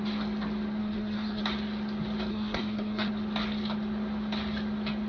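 A paddle stirring toasted coconut into hot wort in a stainless steel keg boil kettle, with a few light knocks against the kettle, over a steady low hum.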